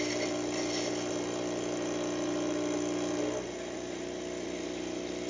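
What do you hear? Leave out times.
Rancilio Silvia espresso machine's vibratory pump humming steadily while it runs water through the boiler and out of the open steam wand, with hissing and spitting from the wand: flushing the boiler down from steaming to brewing temperature.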